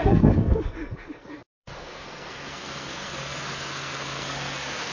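Steady rushing of a waterfall pouring down a rock face, starting after a short break about two seconds in and growing slowly louder.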